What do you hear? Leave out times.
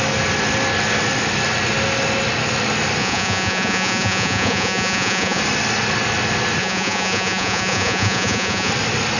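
Hitachi Zaxis hydraulic excavator running under load, its diesel engine and hydraulics droning steadily as it tracks and turns by a dirt pile.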